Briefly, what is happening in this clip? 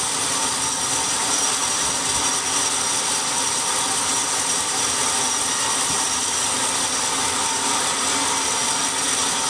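Large vertical band sawmill running, its blade sawing lengthwise through a big log: a steady high-pitched whine over a constant hiss.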